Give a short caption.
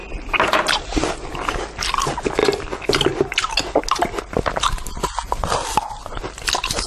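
Rambutans being eaten close to a clip-on microphone: the fruit bitten and chewed in a dense run of small crunches and clicks.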